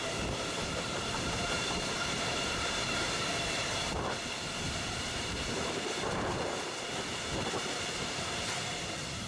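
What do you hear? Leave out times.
Electric locomotive and a long train of bulk tank wagons passing close by.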